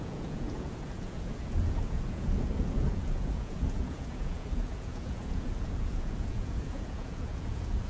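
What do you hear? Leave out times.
Steady rain with rolling thunder.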